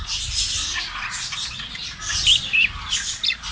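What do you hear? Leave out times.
A group of budgerigars chirping and chattering, with many short overlapping chirps throughout.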